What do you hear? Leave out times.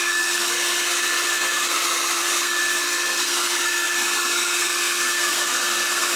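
Handheld hair dryer running steadily on its low setting: an even rush of air with a constant motor whine.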